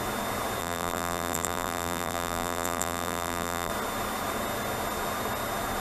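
Steady recording hiss with a faint hum, and a computer mouse button clicked twice, about one and a half seconds in and about three seconds in, each as a quick press-and-release pair.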